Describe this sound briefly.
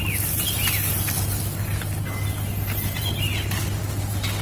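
Outdoor ambience: scattered short animal calls over a steady low hum and a constant high hiss.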